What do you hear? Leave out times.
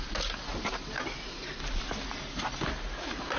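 Irregular knocks, scuffs and rustles of a person clambering and handling gear over cave rock, over a low steady rumble.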